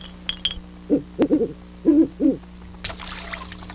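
A series of about five short hoots, each bending up and down in pitch, coming over about a second and a half. A few light clinks come just before them, and near the end water starts trickling and splashing.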